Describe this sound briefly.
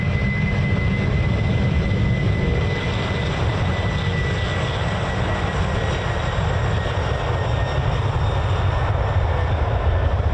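Boeing 747's four jet engines at takeoff thrust as it rolls down the runway: a loud, steady roar and rumble.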